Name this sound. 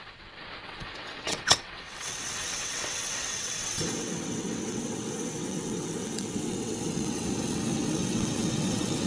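gas burner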